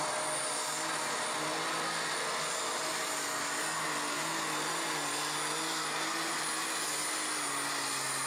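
Super Stock pulling tractor's methanol-fuelled engine running flat out under load as it drags the weight sled, with a high steady whistle over it. The engine pitch wavers slightly as the tractor works down the track.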